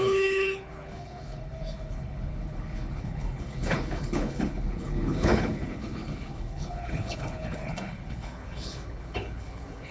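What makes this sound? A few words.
elevator chime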